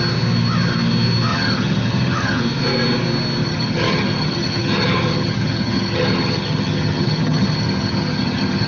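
Standing steam locomotive, ex-Chicago & North Western 4-6-0 No. 1385, hissing steam from the front near its cylinders, over a steady low rumble that swells and fades unevenly.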